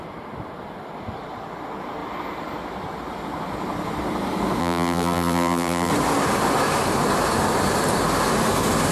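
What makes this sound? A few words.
freight train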